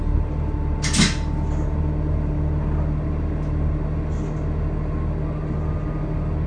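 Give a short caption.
Cabin sound of a 2007 New Flyer C40LFR bus: its Cummins C-Gas Plus natural-gas engine and Allison transmission running with a steady low drone.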